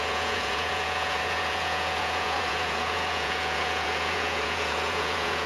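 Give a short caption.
Finotto self-propelled high-clearance crop sprayer running steadily while spraying.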